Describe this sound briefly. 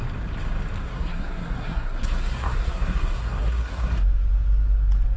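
Motorhome engine running as the van pulls out and drives past.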